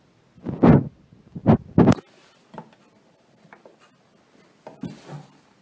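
Four loud thumps: the first, about a second in, is the loudest, and the other three come close together about a second later. A few faint clicks and rubbing sounds follow.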